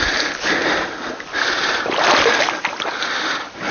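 Water swishing and sloshing around a person's legs as they wade through deep marsh water, a surge with each stride every second or two.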